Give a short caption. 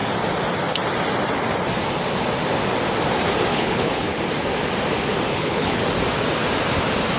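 Sea surf breaking and washing up a sandy beach: a steady rush of water that swells louder several times as waves break.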